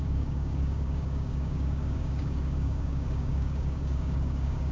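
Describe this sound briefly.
Semi-truck engine running with road noise, heard from inside the cab while cruising on a highway.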